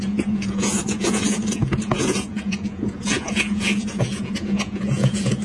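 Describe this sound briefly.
Close-up eating sounds: wet chewing and the tearing and squelching of fingers pulling meat from a sauce-covered braised sheep's head, a dense run of small clicks and scrapes.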